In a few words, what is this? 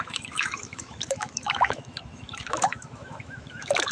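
water splashing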